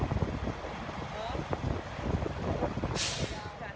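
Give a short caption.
Convoy of military tractor trucks with flatbed semitrailers driving past close by, their diesel engines rumbling heavily with rattling from the trailers.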